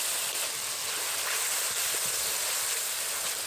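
Wet ground spice paste sizzling in hot oil in an aluminium kadai, a steady hiss, with a few light scrapes of a metal spatula stirring it.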